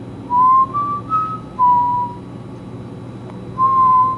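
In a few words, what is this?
whistling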